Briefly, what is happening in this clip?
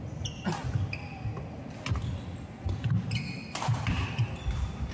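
Badminton rally.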